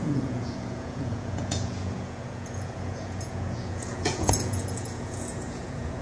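A plastic fork and spoon clinking and scraping against a plate while cutting soft food. The light taps are scattered, with a short cluster of clicks about four seconds in.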